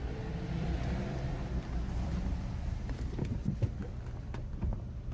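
Hyundai Avante HD 1.6 CVVT petrol engine idling steadily, heard from inside the cabin, running on four new ignition coils and spark plugs. A sharp click sounds about three and a half seconds in.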